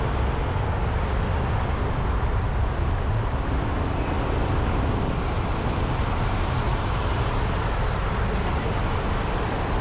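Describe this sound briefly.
Steady city road traffic, with cars and trucks running past and a continuous low rumble.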